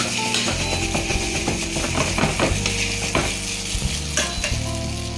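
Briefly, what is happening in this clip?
Spaghetti frying in olive oil with garlic in a stainless steel pan, sizzling as a fork stirs and tosses it, with the fork clicking and scraping against the pan.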